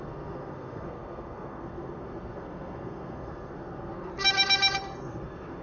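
Steady road and engine noise inside a car cruising at highway speed, with a quick burst of four short, high, horn-like beeps about four seconds in.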